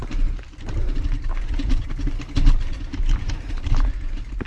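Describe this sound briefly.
Footsteps and scuffs of walking uphill on a dirt trail, with a constant, uneven low rumble of wind and handling noise on the body-worn camera's microphone.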